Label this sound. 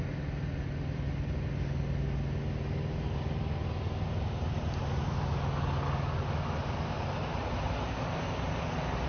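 truck engine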